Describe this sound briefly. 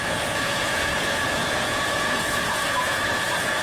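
EMD GT36HCW diesel-electric locomotive at speed, heard from its cab: steady engine drone and wheels running on the rails, with a steady high whine on top.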